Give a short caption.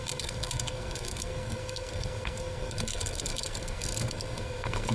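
Plastic makeup compacts and clear acrylic drawer organizers clicking and clacking as they are picked up, shifted and set down, in irregular bursts, over a steady hum.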